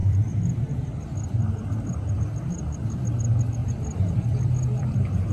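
A vehicle engine running with a steady low rumble, with insects chirping over it in a high, even pulse of about six chirps a second.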